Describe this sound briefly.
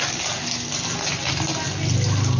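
Marinated amag-amag fish sizzling and crackling as it deep-fries in oil in a wok, with a metal spatula now and then scraping and turning the pieces.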